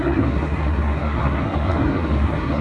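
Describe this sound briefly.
DC-10 very large air tanker's jet engines, a steady distant rumble as the plane flies past overhead.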